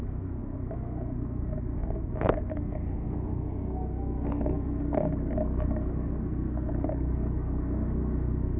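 Steady low rumble of a vehicle moving slowly through street traffic: engine and road noise.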